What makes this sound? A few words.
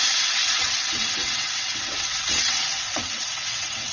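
frying sauce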